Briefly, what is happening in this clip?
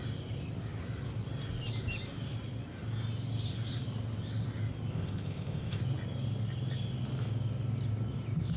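Poultry calling outdoors: scattered chirps.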